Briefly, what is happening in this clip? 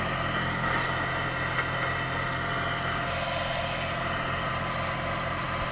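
An engine idling steadily with a regular low throb, and a few light knocks now and then.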